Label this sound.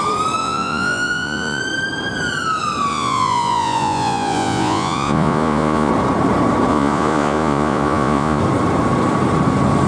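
ambulance siren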